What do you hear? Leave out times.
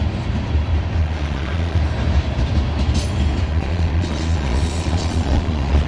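CSX freight train's tank cars and covered hoppers rolling past: a steady low rumble of steel wheels on rail.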